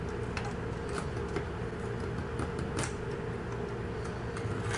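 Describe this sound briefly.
A razor blade scraping and picking hardened glue out of the plastic bracket of a truck instrument-cluster buzzer speaker, in irregular short scrapes and clicks. A steady hum runs underneath.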